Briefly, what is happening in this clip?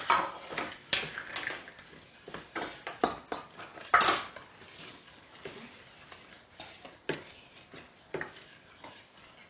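A hand utensil mixing thick pancake batter in a stainless steel pot, clinking and scraping against the metal.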